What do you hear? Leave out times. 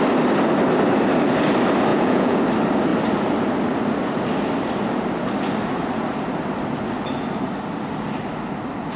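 New York City Subway R-32 train pulling out of the station into the tunnel, its running noise slowly fading as it moves away.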